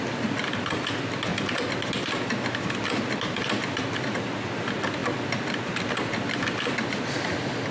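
Computer keyboard keys pressed in quick, irregular runs of faint clicks, starting about a second in and running until shortly before the end.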